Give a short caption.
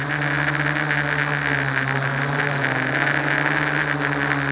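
Electric motors and propellers of a multirotor FPV drone, heard from on board.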